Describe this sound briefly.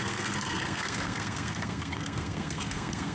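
Pickup truck engine running as it drags a fallen wooden utility pole by a chain along the pavement, with a long scraping of the pole on the road.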